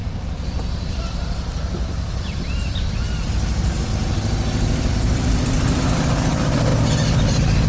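A motor vehicle's engine running, a low hum that grows steadily louder, with a few short bird chirps about one and a half to two and a half seconds in.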